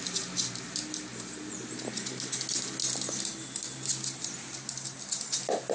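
A chihuahua's claws click and patter on a hard floor as it plays with a ball. Near the end comes a louder run of knocks that come closer together as they die away, like a small ball bouncing to rest.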